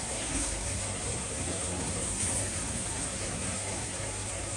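Steady low rumble and hiss of background noise, with no distinct events.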